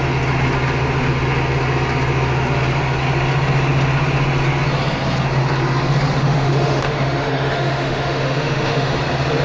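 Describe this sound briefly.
Kubota M8540 tractor's four-cylinder diesel engine running steadily, heard from the driver's seat.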